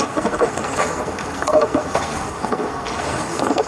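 Large C-clamp being cranked down on a motorcycle tire's sidewall to break the bead: faint scattered clicks and knocks from the screw and handle, with a small cluster about one and a half seconds in and another near the end.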